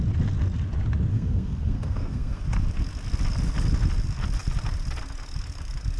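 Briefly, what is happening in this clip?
Wind rumbling on the microphone of a handlebar-mounted camera on a mountain bike descending fast on dry, rocky dirt singletrack, with the steady clatter and rattle of the bike, a Scott Spark full-suspension, over stones and ruts.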